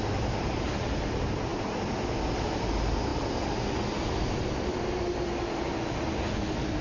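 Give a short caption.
MTR M-train electric multiple unit running into the platform and slowing: a steady rumble of wheels and running gear, with the motors' whine gliding in pitch as it brakes.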